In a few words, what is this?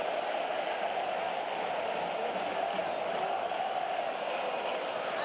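crowd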